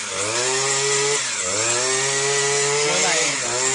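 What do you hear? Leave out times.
Small petrol engine of a wheel-mounted earth auger drilling a post hole into stony soil. Its pitch rises and falls over and over as the auger bites and is eased up.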